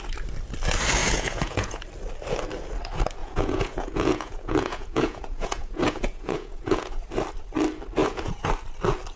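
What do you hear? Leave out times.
Ice coated in dry matcha powder being bitten and chewed close to a clip-on microphone: a dense, continuous run of crisp crunches and crackles.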